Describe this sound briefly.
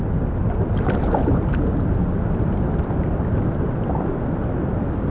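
Steady rush of a small river running over shallow riffles.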